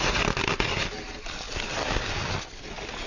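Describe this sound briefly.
A person biting and chewing refrozen shaved ice: a dense, continuous run of crisp crunches and crackles.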